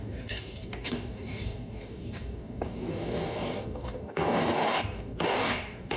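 Kitchen utensils scraping and clicking in a frying pan as shallots go into melting butter: a few light clicks, then two short scraping strokes near the end.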